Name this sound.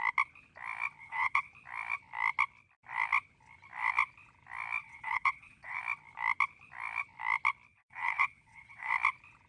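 frog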